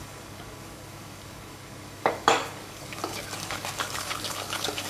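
Spoon stirring a wet chopped chicken and vegetable mixture in a stainless steel mixing bowl. Two sharp clinks against the bowl come a little over two seconds in, then a run of quick scraping and clicking.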